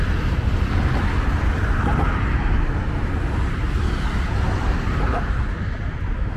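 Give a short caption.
Outdoor city ambience: a steady low rumble of traffic with wind buffeting the microphone.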